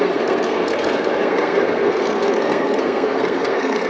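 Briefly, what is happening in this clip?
Lionel model freight train cars rolling past on the track: a steady rattling rumble of metal wheels with faint clicks over the rail joints.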